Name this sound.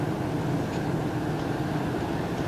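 machinery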